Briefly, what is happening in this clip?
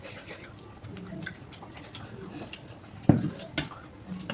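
A steady high-pitched pulsing trill runs throughout.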